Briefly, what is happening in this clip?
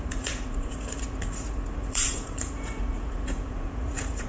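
Large metal nail clipper cutting through thick five-layer paper.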